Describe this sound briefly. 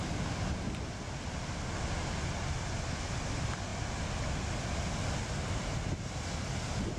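Heavy hurricane-driven surf breaking and churning over a rocky shore, with strong wind buffeting the microphone. The din is continuous and eases only briefly a couple of times.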